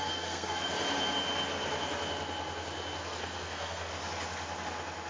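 Freight train of loaded rail gondolas rolling past close by: a steady rumble and rattle of steel wheels on the rails with a thin high wheel squeal over it, fading toward the end.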